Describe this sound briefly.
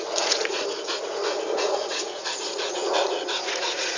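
Dog panting steadily while hunting.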